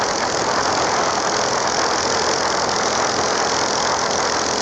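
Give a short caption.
Small engine of a homemade go-kart running as the kart drives along, a steady loud drone whose pitch shifts as it speeds up and slows.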